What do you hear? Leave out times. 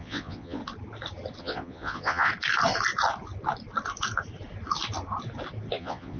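Close-miked eating: biting, crunching and chewing, with crackles as cooked prawns are pulled apart by hand.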